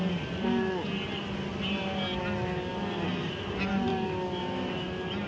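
A large herd of wildebeest calling, with many overlapping grunting calls over a steady, dense rumble of the moving herd.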